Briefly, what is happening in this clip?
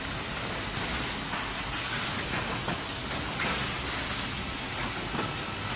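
An optimizing cross-cut saw line running: a steady, loud, hissing machinery noise from the conveyor and saw, with occasional faint knocks of wooden pieces.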